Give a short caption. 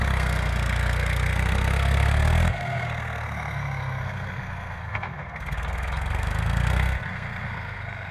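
Eicher 480 tractor's diesel engine running steadily as it pulls a rotary tiller through the soil.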